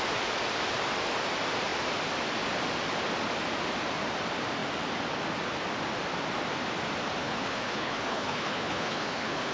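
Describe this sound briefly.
Steady rushing of Taughannock Falls, a tall waterfall pouring into its gorge.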